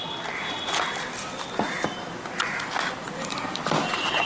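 Packaging being handled: a handful of short, sharp crinkles and taps as a pocket Wi-Fi router in a plastic wrapper is lifted out of its moulded box tray, the loudest about a second in and near the end.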